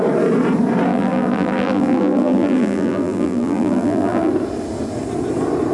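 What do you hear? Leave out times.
Sukhoi Su-30MKM fighter's twin AL-31FP turbofan jet engines during a slow display manoeuvre, a continuous engine noise that rises and falls as the aircraft turns.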